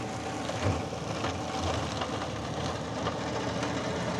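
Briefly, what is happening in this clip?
John Deere tractor running steadily while its rear-mounted flail mulcher with roller shreds piled olive pruning branches.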